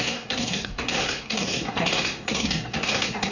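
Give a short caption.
Come-along hand winch being ratcheted.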